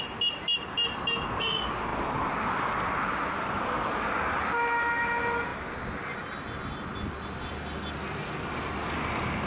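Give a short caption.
Motor vehicle engines running.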